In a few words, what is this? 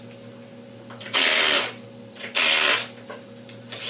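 tool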